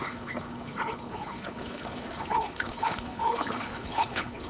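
Water sloshing and dripping as a small hand net is swept through a shallow goldfish tub, with irregular drips and small splashes that grow busier about halfway through.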